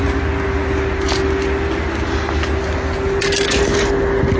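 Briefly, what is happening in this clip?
Engine of a parked truck idling with a steady hum and low rumble.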